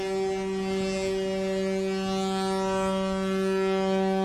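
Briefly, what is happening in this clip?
Ship's horn sounding one long, steady blast during the ship's launch down the slipway on rubber airbags.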